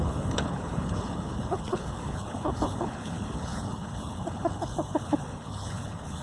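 Hens clucking in short runs of quick notes: a few around two and three seconds in, then a faster run of about six near the end.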